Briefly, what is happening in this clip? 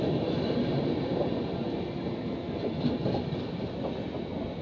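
Passenger coaches of a departing express train rolling past, steady wheel and rail noise with occasional clicks over rail joints.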